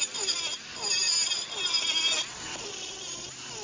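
A hand tool scraping on metal in repeated rhythmic strokes, a little under one a second, with short squeaks on the strokes.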